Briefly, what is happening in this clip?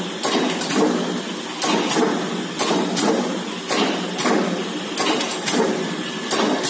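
Komatsu OBS-80-3B 80-ton C-frame single-crank mechanical press: the motor and flywheel run with a steady hum.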